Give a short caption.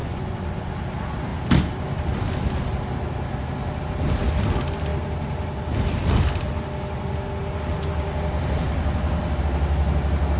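Scania L94UB bus heard from inside the cabin: its nine-litre five-cylinder diesel drones under load.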